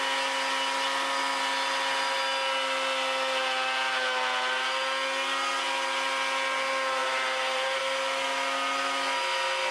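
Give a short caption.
Wood router on a homemade CNC machine running steadily with a high, even motor whine while it routes the outline of a wooden guitar body, with faint tones sliding up and down as the machine moves.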